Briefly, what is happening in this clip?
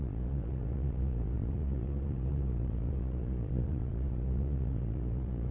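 Steady low mechanical hum with a constant rushing noise, unchanging throughout, typical of running room or tank equipment such as ventilation or a water pump.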